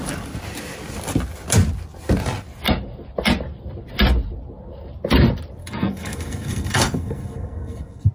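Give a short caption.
Irregular knocks and clunks, about ten over the stretch, from handling tools and hardware against the camper's wooden bed frame, with low rubbing and handling noise between them.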